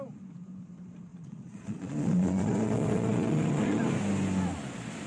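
Motorboat engine opening up to pull a water skier out of the water, its pitch rising as it accelerates, with rushing water and wind. The engine eases off a little about four and a half seconds in.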